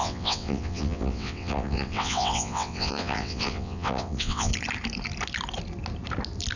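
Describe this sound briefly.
Close-miked biting and chewing of fried chicken and a sauce-glazed skewer, with many irregular crisp crunches.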